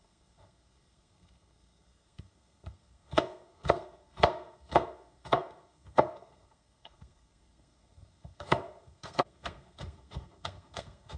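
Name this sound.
knife chopping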